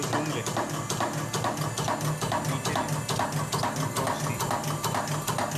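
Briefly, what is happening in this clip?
Automatic die cutting press for jewellery dies humming while switched on.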